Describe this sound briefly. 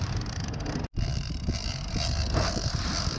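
Steady running noise of a fishing boat at sea, with a low engine rumble and wind buffeting the camera microphone.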